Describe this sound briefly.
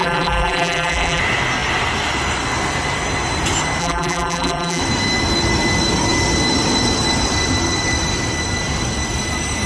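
Street traffic.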